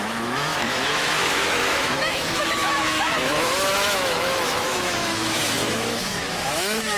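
Dirt bike engines revving hard, their pitch climbing and dropping with the throttle. Near the end a sharp rise is followed by a quick falling sweep.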